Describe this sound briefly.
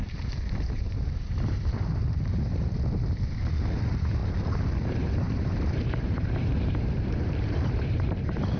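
Wind buffeting the action camera's microphone during a fast mountain-bike descent on a dirt road.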